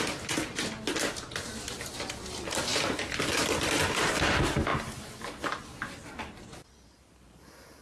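Rapid crackling rustle of a plastic bag, mixed with knocks of a wooden cabinet door, as a cat claws at an under-sink cabinet and drags the bag out. The loudest knock comes about four and a half seconds in, and the sound stops abruptly about seven seconds in.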